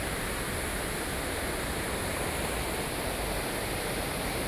Sanxia District, New Taipei City - Stream